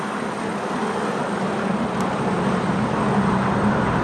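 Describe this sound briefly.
Alouette II light helicopter, gas-turbine powered, running at takeoff power as it lifts off and climbs away: a steady mix of rotor and turbine noise.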